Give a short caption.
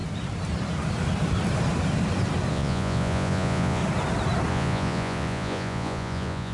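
Chicken clucking faintly now and then over a steady low rumbling background.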